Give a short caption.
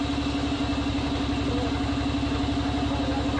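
Sawmill band saw running steadily: a loud, even machine hum with a fast pulsing beat underneath and a thin high whine above.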